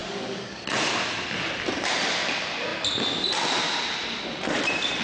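Badminton rally: several sharp racket strikes on the shuttlecock about a second apart, with short high squeaks of shoes on the sports-hall floor in the middle and near the end, over a constant hiss of hall noise.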